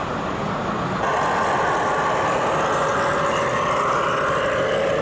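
OO gauge model diesel multiple unit in BR blue running past close by, its engine-like hum getting louder about one and a half seconds in and holding steady, over the constant background noise of a busy exhibition hall.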